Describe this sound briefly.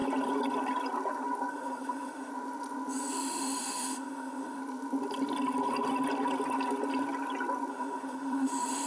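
Scuba diver breathing through a regulator underwater.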